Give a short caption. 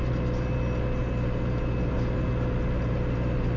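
Massey Ferguson 5445 tractor's 4.4-litre Perkins common-rail diesel engine running at a steady, even drone, heard from inside the cab.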